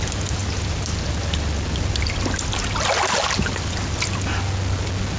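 Water splashing briefly about two and a half seconds in as a largemouth bass is lifted out of the river over the side of a canoe, with scattered small drips and taps around it.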